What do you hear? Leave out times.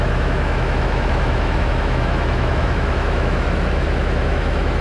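Fishing boat's engine running steadily, a constant low drone that does not change.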